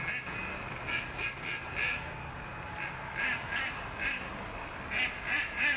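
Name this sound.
vehicle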